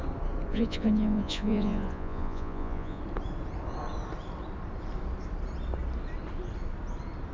koishikawa korakuen gardens, tokyo - stones, marsh, red bridge
crossing the marsh with stepping on the stones and walking over the red bridge, birds ... gardens sonority